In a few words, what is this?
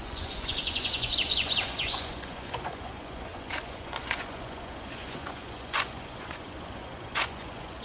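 bird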